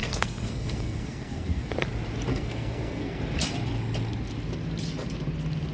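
A motor vehicle's engine running with a low, steady hum that rises slightly in pitch about two-thirds of the way through, with a few scattered clicks.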